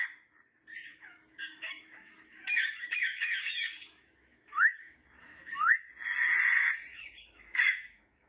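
African grey parrot calling: a series of harsh, grating calls broken by short pauses, with two quick rising whistles about five and six seconds in.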